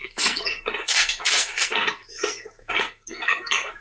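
A person chewing a mouthful of trail mix with corn nuts and peanuts, a run of irregular crunches.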